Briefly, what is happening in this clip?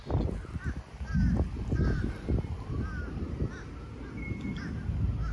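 Birds giving a string of short, quick calls, repeated many times, over a low, uneven rumble of wind on the microphone.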